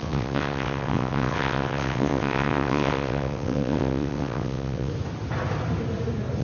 Ak., Bogotá, Colombia - El Tintal Library
In this ambience you can hear what it feels like to be inside the El Tintal Library, you are able to hear someone passing book's pages, people talking, arranging books and moving chairs, also, since it's next to an avenue you can hear some cars' horn.
Región Andina, Colombia